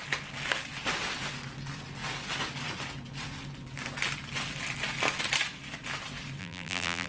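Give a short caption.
Plastic packs of hard wax beads crinkling and crackling continuously as they are picked up, squeezed and stacked one after another.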